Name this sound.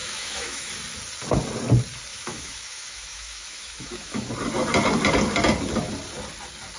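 frying pan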